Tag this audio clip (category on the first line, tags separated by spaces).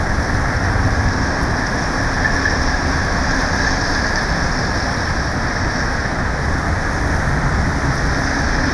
Soundscapes > Nature
field-recording phenological-recording nature raspberry-pi Dendrophone modified-soundscape artistic-intervention alice-holt-forest natural-soundscape sound-installation weather-data soundscape data-to-sound